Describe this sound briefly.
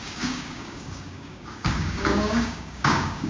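Bodies thudding and scuffling on interlocking foam floor mats as two people wrestle.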